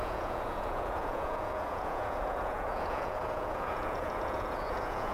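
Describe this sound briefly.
Embraer E190 jet airliner on final approach, its turbofan engines making a steady rushing noise with a faint whine.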